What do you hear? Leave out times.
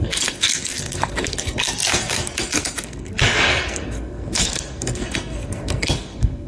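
Protective plastic film being peeled off metal nail stamping plates with tweezers: crinkling rustles of the film, with scattered sharp clicks and taps of the tweezers and plates.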